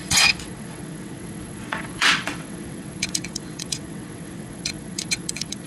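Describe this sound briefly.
Opened IBM laptop hard drive, its head arm clicking.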